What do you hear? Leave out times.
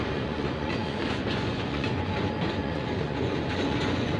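Freight cars rolling past on steel wheels: a steady rolling noise of wheels on rail, with scattered clicks as the wheels cross rail joints.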